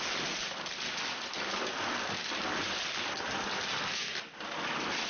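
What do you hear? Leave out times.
Smooth river-washed stones poured from a plastic bucket onto a bed of smaller rock, a steady rattling clatter of stone on stone broken by a few short pauses.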